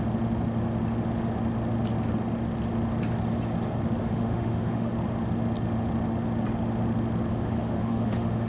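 Steady low hum of room tone with a few faint clicks scattered through it.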